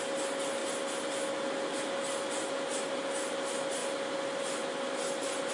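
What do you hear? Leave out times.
Spray booth fans running with a steady hum, and an aerosol spray-paint can hissing in repeated short bursts as blue paint is sprayed onto a model truck body.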